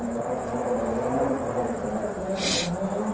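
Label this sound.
voice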